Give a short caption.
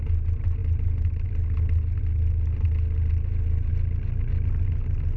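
Can-Am Outlander 1000 XT-P ATV's V-twin engine running steadily while riding.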